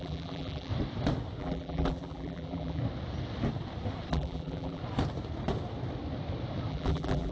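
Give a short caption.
Aerial firework shells bursting in an irregular series of sharp bangs over a continuous low rumble.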